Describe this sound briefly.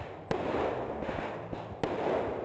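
Consumer aerial fireworks going off.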